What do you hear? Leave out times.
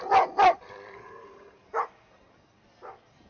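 A dog barking in quick runs of about four barks.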